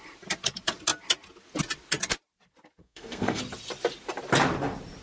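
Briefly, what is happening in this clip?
Knocks, thunks and rubbing from a plywood sheet being handled against the steel wall of a shipping container, with many scattered sharp clicks.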